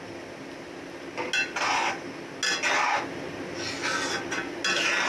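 Perforated steel ladle stirring grated bottle gourd in milk in a metal kadhai. It makes faint clinks against the pan and about four short scraping strokes, starting about one and a half seconds in.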